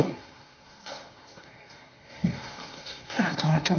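A woman's voice, quiet and murmured, words indistinct, mostly in the second half.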